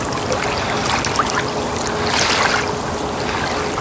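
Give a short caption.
Small waves lapping against the lake shore, with irregular little splashes and gurgles.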